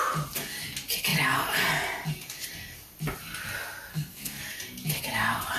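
A woman's heavy, breathy exhales, about three of them, as she works through lunges with dumbbells.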